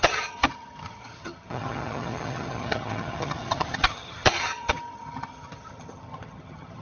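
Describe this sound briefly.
Skateboarding on concrete: wheels rolling and a series of sharp clacks and knocks from the board's pops, truck hits and landings.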